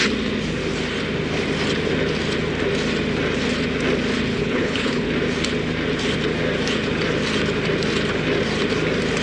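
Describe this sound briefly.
Semi truck's diesel engine idling steadily.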